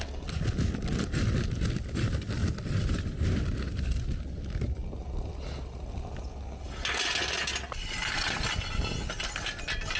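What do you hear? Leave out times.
Black Jewel charcoal poured from a paper bag into a metal chimney starter: scattered clicks and rustling.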